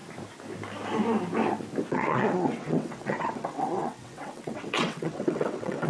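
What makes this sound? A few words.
dog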